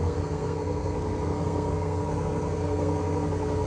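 An engine idling steadily: a constant drone that holds the same pitch with no changes.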